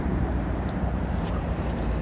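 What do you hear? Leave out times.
Power liftgate of a 2016 GMC Acadia unlatching and rising under its electric motor: a steady low hum.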